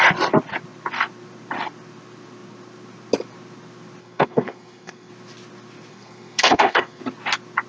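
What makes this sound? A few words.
handling noise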